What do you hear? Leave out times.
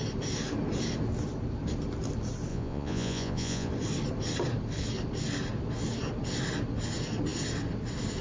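Felt-tip marker nib rubbing across paper in quick, repeated scratchy strokes as a light warm gray layer of shading is laid down, coming in runs with short pauses between them. Two brief, sharper ticks stand out above the strokes.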